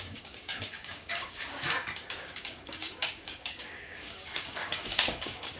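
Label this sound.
dogs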